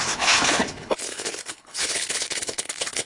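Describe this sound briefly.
Cardboard and paper packaging being handled as a boxed item is pulled out: rustling, scraping and rubbing.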